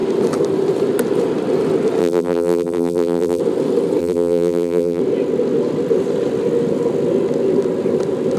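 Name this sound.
bicycle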